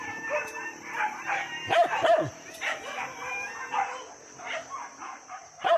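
A pack of hunting dogs barking and yelping in a running chorus as they catch a wild boar. There are two loud barks about two seconds in and another about five and a half seconds in.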